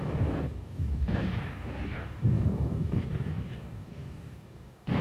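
Battle gunfire and explosions: a run of shots and blasts with heavy rumbling echoes, the loudest about two seconds in, dying away near the end. A short falling whistle cuts through about one and a half seconds in.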